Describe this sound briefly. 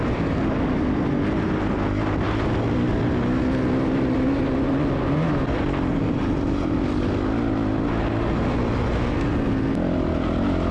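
Single-cylinder dual-sport motorcycle engine running under way, its note shifting with the throttle, over a steady rush of noise.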